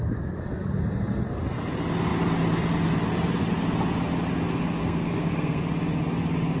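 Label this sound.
bulldozer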